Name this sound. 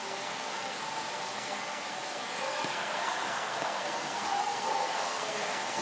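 players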